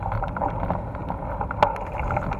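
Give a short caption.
Mountain bike rolling over a dirt singletrack, heard from a camera riding on the bike or rider: a steady rush of tyre and wind noise, broken by frequent short sharp clicks and rattles as the bike goes over bumps.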